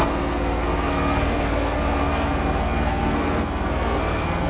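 An engine running steadily, with a low, even throb.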